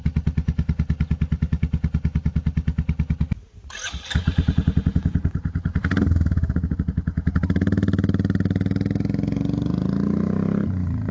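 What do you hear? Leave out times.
Royal Enfield Classic 350's 349 cc single-cylinder engine running through an aftermarket KP Performance single-barrel stainless silencer, with a slightly heavy exhaust note.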